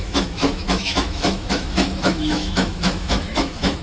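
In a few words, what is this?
knife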